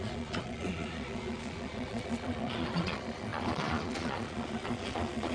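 Metal knocks and clanks from a round-bale trailer's unloading arms as they are released and swing up, the loudest about two-thirds of the way through, over a steady mechanical hum.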